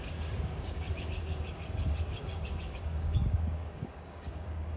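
Low rumble of a departing coal train's wagons as the train draws away, with a rapid series of high bird chirps over it that thins out after about three seconds.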